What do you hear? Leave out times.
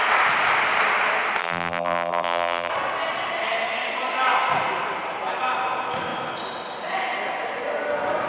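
Volleyball rallies in a reverberant gym hall: players and spectators shouting and cheering in two long loud swells, with sharp thumps of the ball and short referee's whistle blasts.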